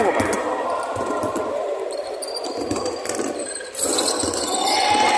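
A basketball bouncing on a wooden court during play, a few irregular thuds, with players' voices in the background.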